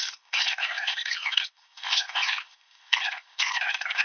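Cardboard rubbing and squeaking against cardboard as the flaps and inner box of a large game box are pulled open, in four or so short scratchy stretches.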